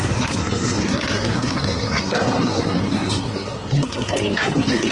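Water rushing and splashing past the boat's hull and in the outboards' wash, with a few sharp clicks and knocks of fishing gear being handled near the end.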